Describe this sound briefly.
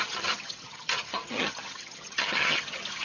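A metal ladle stirring a large pot of steaming goat curry: wet, sloshing stirring noise, with the ladle knocking sharply against the metal pot several times.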